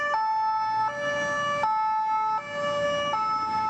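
Swiss ambulance's two-tone siren alternating between a high and a low note, switching about every three-quarters of a second, with road traffic rumbling underneath.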